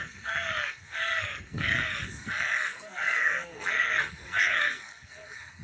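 A run of about eight loud crow caws, evenly spaced roughly two every three seconds, stopping about five seconds in.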